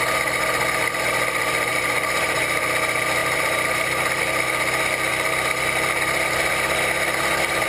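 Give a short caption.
A 66/80cc Chinese two-stroke bicycle engine kit running at a steady pitch while the bike cruises along, a constant buzz that does not rise or fall.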